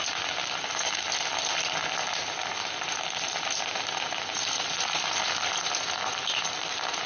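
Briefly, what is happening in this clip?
Batter-coated cauliflower florets deep-frying in hot oil: a steady, dense sizzle full of fine crackling.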